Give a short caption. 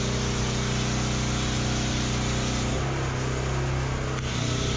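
A pressure washer runs with a steady hum while a foam cannon on its spray gun puts out a loud hiss of foam.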